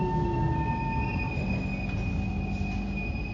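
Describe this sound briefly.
Kawasaki C151 electric metro train braking into a station.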